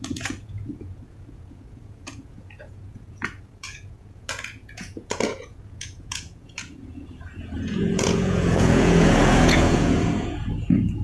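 Scattered light clicks and taps of power tools being handled: an angle grinder's housing and a corded drill picked up and set down. About seven and a half seconds in, a louder rushing noise swells for a couple of seconds and then fades.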